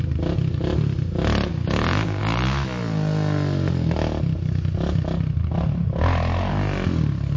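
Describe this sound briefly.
A 300cc sport ATV engine being ridden hard, its revs rising and falling again and again as the throttle is worked for wheelies.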